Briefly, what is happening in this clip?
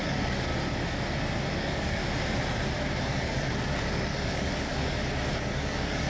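Woodworking machine cutting a squared timber beam being fed through it: a loud, steady mechanical running noise.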